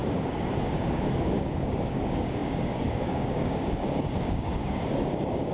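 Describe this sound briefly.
Steady, loud wind rush buffeting the microphone of a motorcycle-mounted camera at road speed, with no breaks or sudden sounds.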